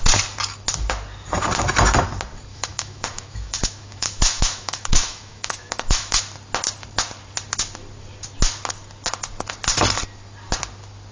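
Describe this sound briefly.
Brazilian Yellow Bourbon coffee beans popping in a pan as they roast, at the first crack.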